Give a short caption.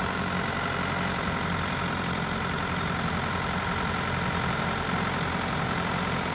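Yanmar compact tractor's diesel engine running while the front-loader grapple handles brush.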